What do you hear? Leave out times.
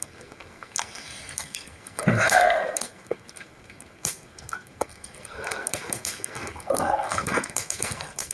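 Dry kindling crackling and snapping.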